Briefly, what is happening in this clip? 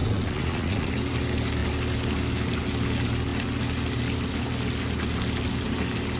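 Water spraying steadily onto a vehicle being washed, over a steady low motor hum.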